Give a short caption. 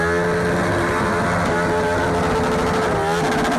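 A vehicle engine revving hard.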